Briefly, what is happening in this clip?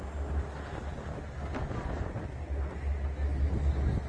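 Wind buffeting the microphone on the open deck of a moving ferry.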